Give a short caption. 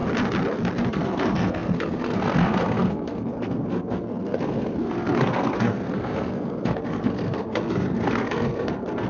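Many distant fireworks going off at once across a city: a dense, unbroken crackle of bangs with no single burst standing out.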